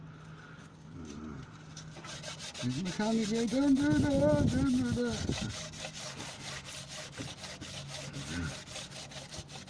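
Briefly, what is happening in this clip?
Sandpaper rubbed back and forth by hand over the cast-iron deck face of a Morris Minor engine block, cleaning it for a new head gasket.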